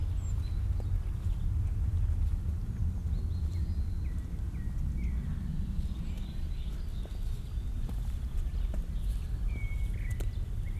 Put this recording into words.
international soundmap : social ambiences/ listen to the people in & outdoor topographic field recordings